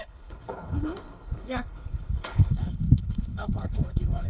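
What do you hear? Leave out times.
Hi-Lift jack being worked at the corner of a steel shipping container: a run of sharp metal clicks and clanks over a steady low rumble.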